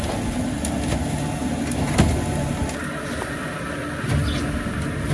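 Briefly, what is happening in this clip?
Perforated drum sieve running as detergent powder showers through it: a steady mechanical rumble and rattle with irregular sharp knocks.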